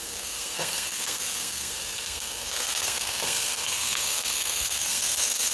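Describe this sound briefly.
Garlic and onion frying in butter in a stainless steel skillet.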